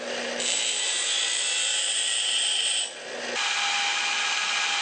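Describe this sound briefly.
6-inch bench grinder grinding the edge of a steel bracket, in two stretches with a short break between.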